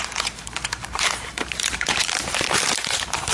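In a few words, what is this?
plastic bag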